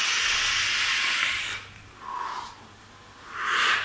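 Long draw through a dotMod Petri dripping atomizer with a 0.2-ohm dual fused Clapton build: a faint, steady hiss of air past the firing coil, with a thin high whistle on top, lasting about two seconds. Near the end comes a breathy exhale of the vapour.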